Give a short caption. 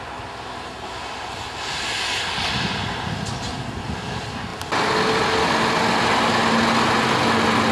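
Renault lorry's diesel engine running as the tractor unit and low-loader trailer move off.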